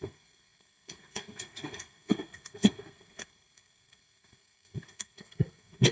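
Computer keyboard being typed on: faint quick key clicks in two short bursts, the second near the end.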